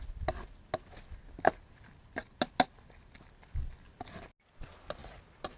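A metal spoon stirring a wet, pasty cucumber pickle mix in a steel bowl: irregular clinks and scrapes of spoon against steel, with two longer scraping swishes a little past the middle.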